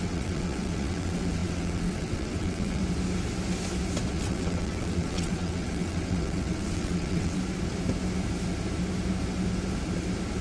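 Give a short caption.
Ford Fiesta's engine running steadily, heard as a constant low hum from inside the cabin.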